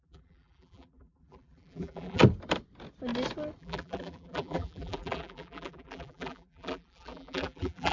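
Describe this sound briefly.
A small screwdriver and hands prying and tapping at the plastic front door trim panel of a Porsche Panamera 4S: a string of irregular sharp clicks and knocks with short quiet gaps between them.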